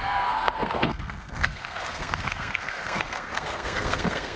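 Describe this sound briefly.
Ice hockey play: skates scraping and carving the ice, with sticks clacking and sharp knocks of puck and sticks throughout. Players' voices call out.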